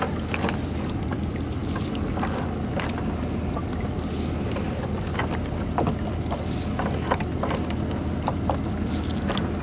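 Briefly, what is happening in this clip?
A gill net being hauled by hand out of the river over the side of a small wooden boat, with intermittent splashes and dripping water as the wet mesh comes aboard. Under it runs a steady low hum.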